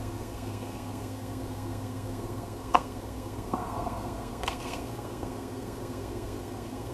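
A steady low hum with a few small clicks and soft rustles of a sharp knife and hands working slices of cured pork loin on butcher paper; one sharper click about two and a half seconds in is the loudest sound.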